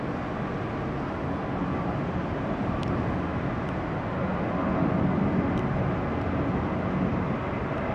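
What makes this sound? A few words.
engine noise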